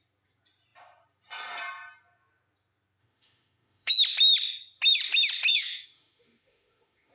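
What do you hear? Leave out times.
Indian ringneck parakeet calling.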